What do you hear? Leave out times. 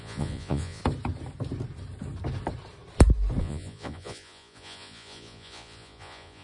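Handling noise from gloved hands working at gas pipework: rustling and scattered clicks.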